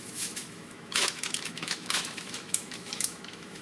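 Clear plastic bag crinkling and rustling in irregular bursts as it is handled and closed around floured chicken pieces.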